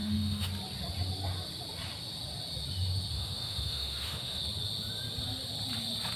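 Outdoor ambience: a steady high-pitched insect drone over a low, uneven rumble, with a few faint clicks.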